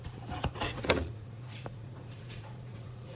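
A steady low hum with a few faint, short clicks scattered through it, about half a second to a second in and again shortly before the end.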